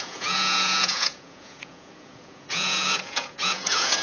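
Bitcoin ATM's bill validator taking in a banknote: its motor whirs in two runs, each a second or two long, with a short pause between.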